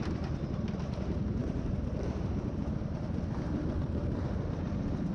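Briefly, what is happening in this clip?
A racing go-kart driving at speed, heard onboard close to the machine: a steady engine and chassis rumble whose loudness hardly changes.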